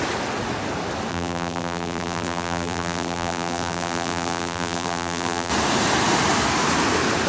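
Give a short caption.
Ocean surf: small waves breaking offshore and washing in, a steady rushing hiss that swells louder several times as sets break.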